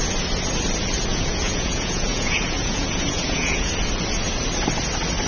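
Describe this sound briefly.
Steady, unbroken high-pitched drone of an insect chorus, with a few faint short calls scattered through it.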